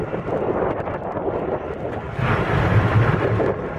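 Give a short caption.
Open jeep driving over a rough dirt trail: its engine running under heavy wind buffeting on the microphone.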